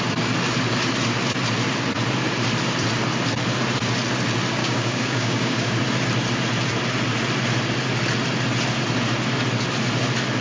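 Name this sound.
grape harvester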